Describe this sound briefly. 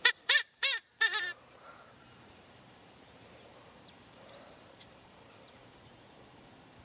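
Rabbit calling.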